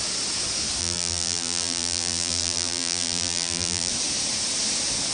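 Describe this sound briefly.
Waterfall with a heavy flow, water pouring down onto rock in a steady rushing hiss.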